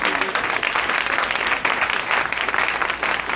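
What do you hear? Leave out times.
An audience applauding: many people clapping at once in a steady wash of claps.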